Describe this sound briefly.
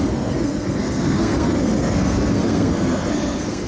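Atlantic Ocean surf.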